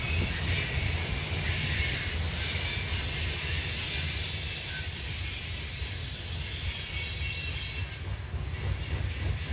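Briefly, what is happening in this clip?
Loaded coal hopper train rolling past: a steady low rumble of wheels on rail.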